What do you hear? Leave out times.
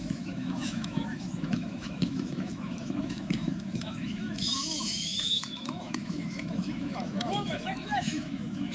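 Sound of an outdoor mini-football match: players' indistinct shouts and calls over a steady low background rumble, with scattered sharp knocks of the ball being kicked.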